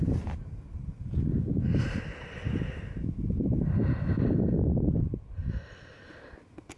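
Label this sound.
wind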